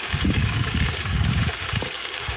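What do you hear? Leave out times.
Water from a stone garden fountain splashing and trickling steadily while vegetables are rinsed in its basin.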